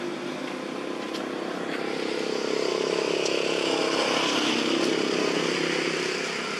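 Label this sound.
vehicle engine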